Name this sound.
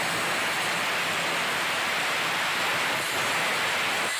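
angle grinder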